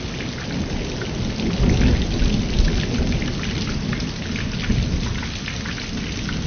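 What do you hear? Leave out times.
Thunderstorm: steady rain with low thunder rumbling throughout.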